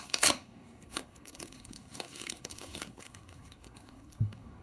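PVC cling film being pulled from its roll over a bowl, crinkling and crackling, loudest in the first half-second and thinning out after about three seconds. A short low thump about four and a half seconds in.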